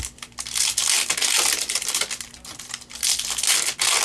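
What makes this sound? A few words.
card pack wrapper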